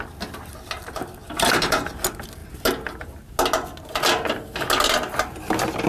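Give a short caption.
Handling noise from a refrigerator water inlet valve assembly.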